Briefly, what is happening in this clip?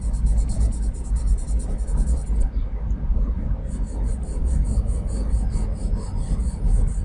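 Charcoal pencil shading on layout paper: continuous, uneven scratchy strokes of the lead rubbing back and forth across the sheet.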